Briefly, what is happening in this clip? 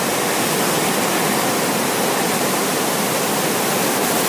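Ocean waves breaking and whitewater rushing toward shore: a steady, even wash of noise.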